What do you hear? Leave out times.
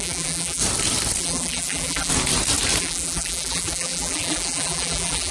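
Steady rain falling on wet stone paving, with a scatter of individual drops splashing.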